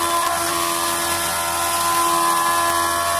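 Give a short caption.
CNC milling machine's end mill cutting aluminium under flood coolant, a loud whine of several steady high tones over a hiss.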